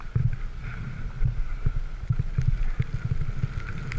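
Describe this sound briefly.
Wind rumbling and buffeting on a skier's body-mounted camera microphone during a downhill run, with frequent knocks, over the hiss of skis running through snow.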